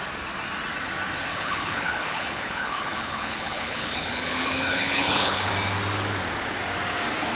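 Street traffic at an intersection, with a car passing close: its engine and tyre noise grows louder to a peak about five and a half seconds in, then eases off.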